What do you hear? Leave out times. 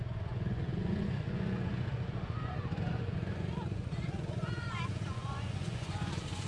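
Motorcycle engine and road rumble running steadily.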